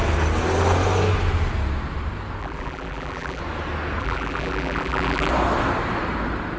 Schönebeck, Essen, Deutschland - essen, heissener str, train bridge
Unter einer Eisenbahnbrücke. Der Klang von vorbeifahrenden Fahrzeugen und Fahrradfahrern auf der Straße und darüber hinweg fahrenden Zügen.
Under a railway bridge. The sound of passing by street traffic and the sound of the trains passing the bridge.
Projekt - Stadtklang//: Hörorte - topographic field recordings and social ambiences